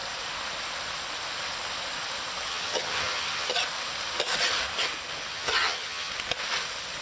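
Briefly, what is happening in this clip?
Chicken offal frying with a steady sizzle in a pan while it is stirred, the utensil scraping through it in repeated strokes.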